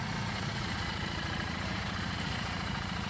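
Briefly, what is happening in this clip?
Harley-Davidson Street 750's liquid-cooled Revolution X V-twin idling steadily, with an even low pulsing beat.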